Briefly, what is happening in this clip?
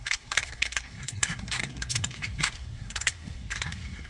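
Die-cast model truck being crushed under flip-flop soles on concrete: a run of sharp, irregular metal and plastic cracks and clicks as the toy's body gives way and scrapes on the step.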